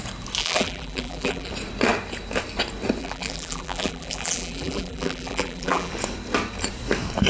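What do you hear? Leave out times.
A person biting and chewing stuffed garlic bread dipped in cheese dip, mouth sounds close to the microphone.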